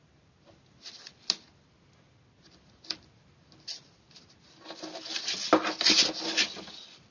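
A cat pawing inside a cardboard box: scattered claw taps and scratches on the cardboard, then a longer, louder burst of scratching and rustling about five seconds in as it tugs at yarn.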